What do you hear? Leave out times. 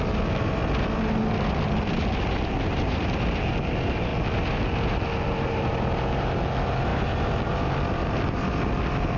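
Honda CB500 parallel-twin motorcycle at speed on a race circuit, recorded onboard.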